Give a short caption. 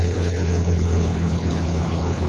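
Steady road traffic passing close by.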